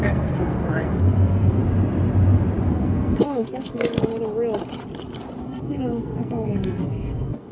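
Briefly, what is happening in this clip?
City outdoor ambience: a steady low traffic rumble with distant, unintelligible voices calling out now and then.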